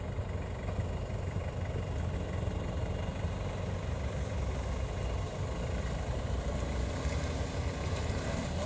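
Engine of a Toyota Land Cruiser Prado four-wheel drive idling and then creeping forward slowly through mud, a steady low rumble with no revving.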